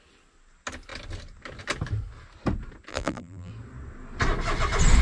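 Perodua Kenari checked in the cabin for a brake-related noise: a string of sharp clicks and knocks, then a louder rumbling rush about four seconds in.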